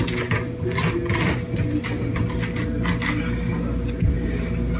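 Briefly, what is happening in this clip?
A spoon scraping seeds and stringy pulp out of a halved spaghetti squash.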